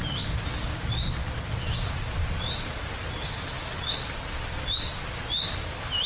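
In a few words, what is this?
rain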